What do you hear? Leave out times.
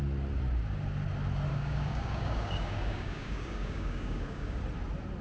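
City street traffic at a crossing: cars and a bus driving past, with steady engine and tyre rumble.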